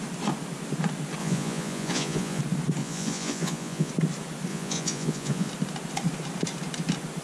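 Thin speaker wires and plastic speaker plugs being handled at an amplifier's rear sockets: irregular light clicks and rustles, with one sharper click at the very start.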